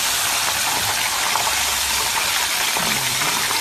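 Chicken pieces deep-frying in hot oil in a cast-iron skillet: a steady sizzle with small crackles throughout.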